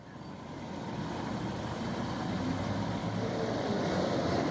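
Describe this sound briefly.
Passenger bus engines running.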